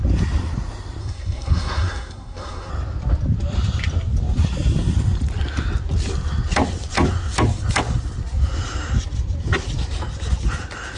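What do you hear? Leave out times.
Hammer knocking a tanalised timber spar down into its notch in the pergola beam: a few scattered knocks.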